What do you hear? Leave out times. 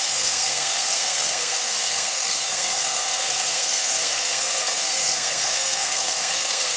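Browned sliced onions sizzling steadily in hot oil in an aluminium pressure cooker.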